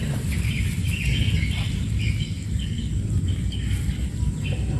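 Outdoor ambience: short, repeated high chirps over a steady low rumble.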